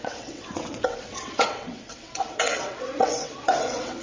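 Stainless-steel bowls knocking and scraping against each other at irregular moments as soaked fenugreek paste is scooped by hand from one into the other.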